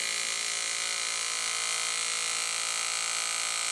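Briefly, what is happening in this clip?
A powered engraving handpiece driving a graver into a gold signet ring to bright-cut the engraved letters.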